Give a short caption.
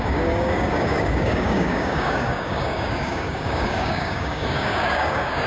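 Electric locomotive-hauled passenger train rolling past along the platform.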